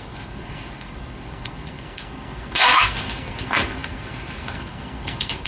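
A plastic cable tie pulled tight through its ratchet head to cinch wire lattice panels together: a short zipping rasp about two and a half seconds in, a shorter one about a second later, then a few light clicks.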